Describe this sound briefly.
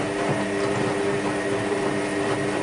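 AEG Lavamat Protex L72475FL front-loading washing machine tumbling laundry in water: the drum motor runs with a steady whine while the wet clothes slosh and fall.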